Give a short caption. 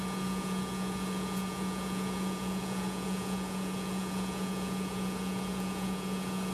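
CRJ-200 engine noise heard from inside the cabin while taxiing. Its rear-mounted GE CF34 turbofans make a steady low drone with a faint high whine.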